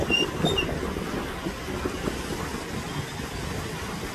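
Rain-swollen river in flood, its fast water rushing past in a steady low rumble.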